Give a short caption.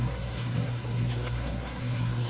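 Paper towel being pressed and rubbed over wet raw pork ribs to pat them dry: soft, intermittent rustling and damp squishing, over a steady low hum.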